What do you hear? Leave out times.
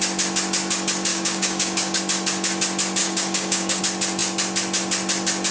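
Hydraulic press pump running steadily under load with a fast, even pulsing and a steady hum while the ram slowly presses down.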